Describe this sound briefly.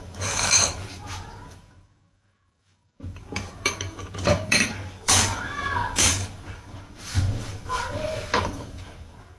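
Stainless-steel mixer-grinder jar and its clamped lid being handled and set on the base: a run of sharp metallic clinks and knocks with a few short squeaks, after a moment of silence.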